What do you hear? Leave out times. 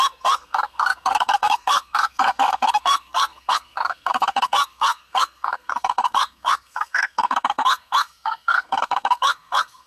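White-breasted waterhen (ruak-ruak) calling.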